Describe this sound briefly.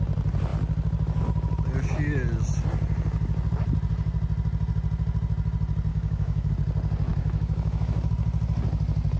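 Rotax 600 ACE three-cylinder four-stroke engine of a 2021 Ski-Doo Tundra LT snowmobile idling steadily in deep cold, its engine pre-warmed with a block heater.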